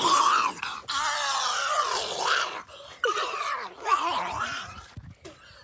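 A boy retching with loud, strained groans, in three long heaves.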